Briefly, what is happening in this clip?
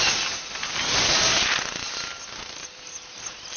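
Outdoor ambience.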